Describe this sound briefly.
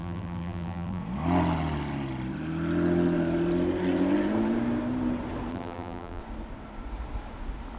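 Supercar engines in the street.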